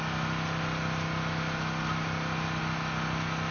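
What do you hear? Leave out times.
An engine running steadily at a constant pitch throughout.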